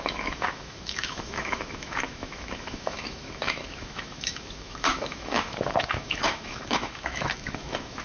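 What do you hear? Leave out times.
Close-miked eating of jajangmyeon, Korean black bean sauce noodles: slurping the noodles off chopsticks and chewing, with many small wet mouth clicks.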